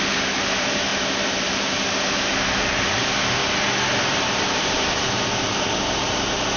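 Hartford HEP-2150 CNC bridge mill running: a steady whirring hiss with a faint steady hum underneath.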